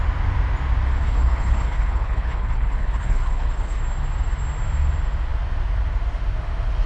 all the mornings of the ... - aug 12 2013 monday 6:48